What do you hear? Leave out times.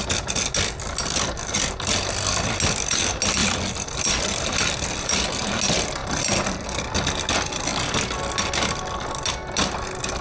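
Two spinning Beyblade tops, one a full stainless-steel Meteo L-Drago, whirring and rattling across a clear plastic stadium floor.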